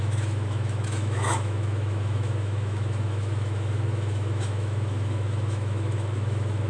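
A steady low hum throughout, with a few faint scrapes of a steel spoon stirring thick, cooked rice-flour dough in a nonstick pan, one a little under one and a half seconds in.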